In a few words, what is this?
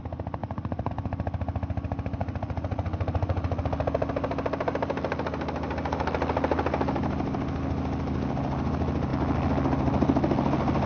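helicopter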